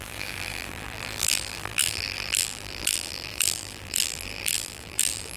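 Hammer driving a metal stake, taped to the foot of a wooden dowel pole, into the ground. Eight sharp, ringing strikes about two a second, starting about a second in.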